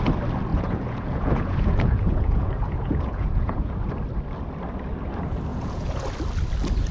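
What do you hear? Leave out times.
Wind buffeting the microphone and water rushing and splashing along the hull of a motorized kayak under way, in uneven gusts.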